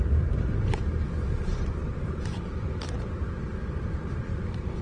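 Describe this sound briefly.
Steady low rumble of a car on the move, engine and road noise heard from inside the cabin, with a few faint ticks.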